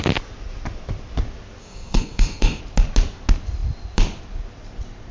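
Sharp plastic clicks and taps of LEGO pieces being handled on a baseplate. A few come right at the start, then a quick run of about seven in the middle.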